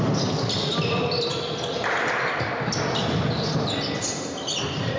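Match sounds in a large echoing hall: a football bouncing and being struck, many short high squeaks, and voices of players and spectators. A brief hiss comes about two seconds in.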